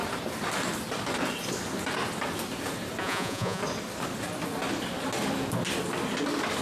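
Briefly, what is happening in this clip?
Scattered sharp clicks and knocks at irregular intervals, among them checkers pieces being set down on a wooden board.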